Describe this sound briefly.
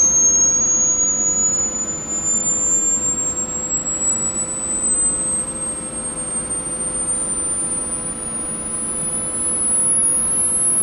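Pure sine-wave test tone from a frequency-sweep video, played through speakers and rising steadily in pitch from about 6 kHz to about 13 kHz, used as a frequency-response test.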